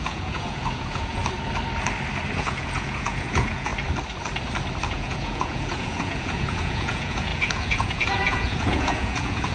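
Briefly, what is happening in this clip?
A carriage horse's hooves clip-clopping steadily on a wet paved street as it pulls a horse-drawn carriage.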